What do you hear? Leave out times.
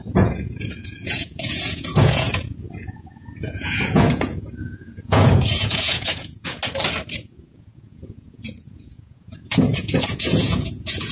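Wood ash being scraped and scooped into a coconut-shell half: a series of short, irregular gritty scrapes and knocks.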